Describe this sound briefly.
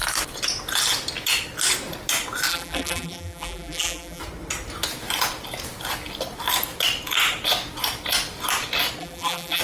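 A person chewing loudly with his mouth open.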